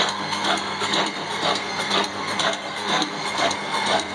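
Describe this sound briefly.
Old Ruston Hornsby stationary diesel engine running steadily, with an even, repeating mechanical clatter from its valve gear and fuel injection pump.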